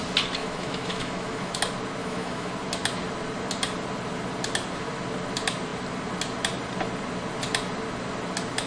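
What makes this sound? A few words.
computer mouse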